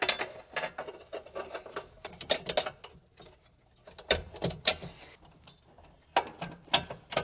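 Hand ratchet clicking in several quick runs as the brake pedal's pivot bolt and lock nut are tightened, with a heavier metal clunk about halfway through.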